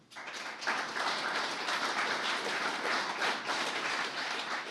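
Audience applauding; the clapping starts up within the first second and then holds steady.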